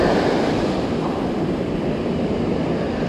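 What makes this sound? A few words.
ocean waves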